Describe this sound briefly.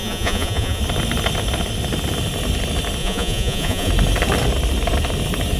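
Gas bench torch burning with a steady hiss and a low rumble as glass tubing is heated in its flame, with many faint scattered ticks.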